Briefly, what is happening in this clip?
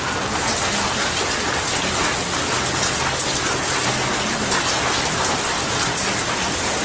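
Steady heavy rain falling, with many small drop ticks through a dense hiss.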